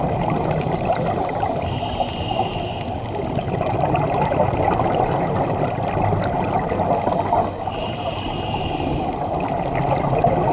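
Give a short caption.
Scuba diver breathing through a regulator underwater, picked up by a GoPro.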